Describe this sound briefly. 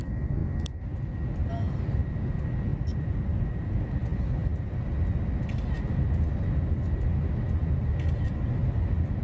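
Steady low rumble of a Shinkansen bullet train running at speed, heard from inside the carriage.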